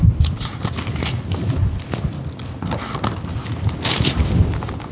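Thin Bible pages being turned, a string of short, faint rustles as the book is leafed through to a passage; the loudest comes about four seconds in.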